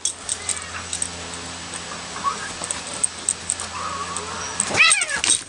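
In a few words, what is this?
pet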